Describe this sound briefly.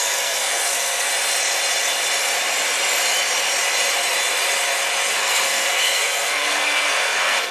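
Evolution R255SMS sliding mitre saw running with its 255 mm multi-material blade and slicing through a softwood scaffolding board in one long, steady cut.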